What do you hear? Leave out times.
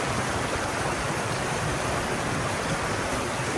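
Pond water pouring steadily through a breach cut in a beaver dam, a fast, churning rush down the narrow channel as the pond drains.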